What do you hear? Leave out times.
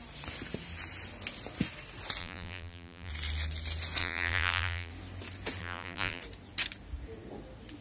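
A dry biscuit being crushed and crumbled by hand into crumbs: irregular crunching and crackling.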